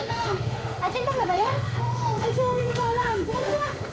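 Speech: high-pitched voices talking, with a steady low hum underneath.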